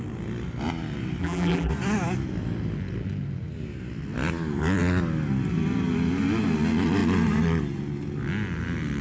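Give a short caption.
Motocross dirt bike engines revving as riders accelerate and shift around the track, the pitch repeatedly rising and falling.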